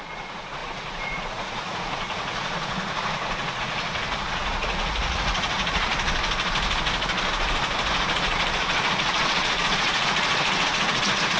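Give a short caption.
10¼-inch gauge miniature railway passenger trains running, wheels clattering over the rails.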